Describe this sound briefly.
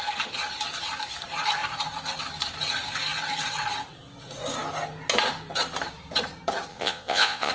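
Steel spoon scraping and stirring spice masala frying in oil in a white nonstick kadhai.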